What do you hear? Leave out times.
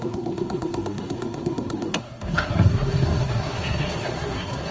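The TwinDos dosing pump of a Miele WKR 771 washing machine ticking quickly and evenly over a low hum as it draws in flushing water for compartment two during the TwinDos maintenance cycle.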